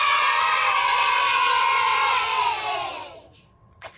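A group of children cheering together in one long shout that falls in pitch and fades out about three and a half seconds in.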